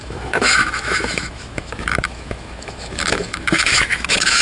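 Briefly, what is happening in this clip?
Handling noise: hands rubbing and scraping among engine-bay wiring and against the camera.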